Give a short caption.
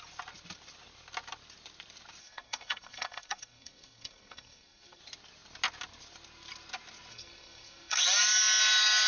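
Handheld electric saw cutting a sheet of board.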